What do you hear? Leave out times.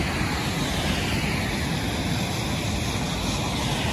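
Steady rushing noise of rough surf breaking on a stormy sea, over a deep constant rumble.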